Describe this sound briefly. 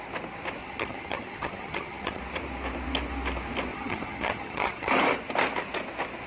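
Epson L550 inkjet printer running a print job.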